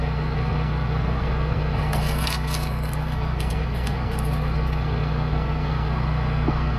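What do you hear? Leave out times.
Small gas engine on a Wolfe Ridge 28 Pro hydraulic log splitter running steadily, with a few sharp cracks and knocks from the wood.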